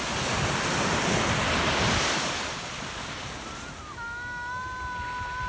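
Small waves washing onto a sandy shore, with wind on the microphone. About three and a half seconds in, a steady high tone starts and holds, alongside the surf.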